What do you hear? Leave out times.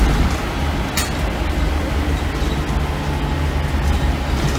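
Volvo B8RLE bus's six-cylinder diesel engine and drivetrain running under way, heard inside the passenger saloon near the rear. A steady low rumble, with the engine note rising and falling as the bus speeds up and slows.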